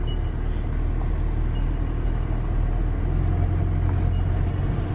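Car driving slowly, a steady low rumble of engine and road noise.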